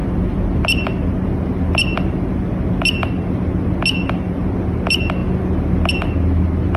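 Handheld ultrasonic flowmeter's keypad giving a short click-beep at each press of the down key, about once a second, eight times, as it steps through a menu list. A faint steady low hum lies under it.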